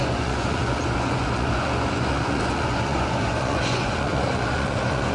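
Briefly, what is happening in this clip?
Motor yacht's engines running at a steady cruising speed: a low, even drone under a rush of wind and water.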